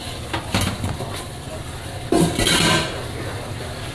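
A stainless steel Instant Pot inner pot is set back down into its cooker base with a metallic clatter about two seconds in, after a few faint knocks.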